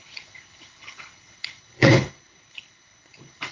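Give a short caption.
A person chewing a dry peanut butter cookie with the mouth, making scattered soft smacks and crunches.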